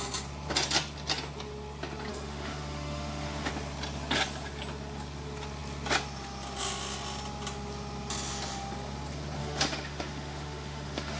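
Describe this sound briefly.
Kubota mini excavator's diesel engine running steadily under load while clearing forest.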